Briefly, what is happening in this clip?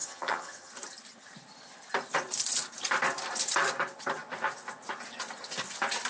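Water from a garden hose splashing over a top-loading washing machine and onto the floor.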